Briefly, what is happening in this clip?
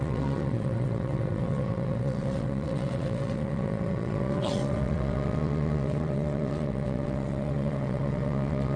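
Diesel engine of a MAN NG 262 articulated bus running, its pitch shifting down and up as the bus changes speed.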